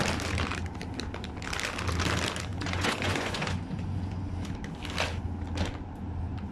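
Clear plastic packaging bag crinkling and rustling as a football jersey is unwrapped, dying down about three and a half seconds in, with a sharp click a little later.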